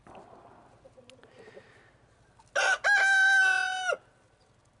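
A cockerel crowing once, about three seconds in: a short loud first note, then one long held note that stops sharply. Faint clucking from the flock before it.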